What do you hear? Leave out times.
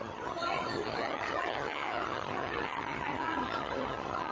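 Chatter of several people talking over one another in a large indoor hall.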